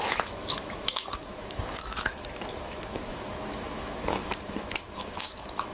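Close-miked biting and chewing of a large chocolate bar studded with nuts: irregular crunches and wet mouth clicks as the chocolate and nuts are chewed. A short louder vocal sound comes right at the end.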